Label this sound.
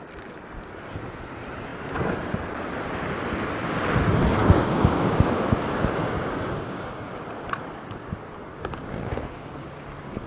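surf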